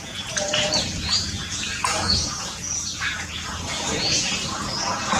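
Small birds chirping over and over in short, high calls, with two sharp clicks, one about two seconds in and one near the end.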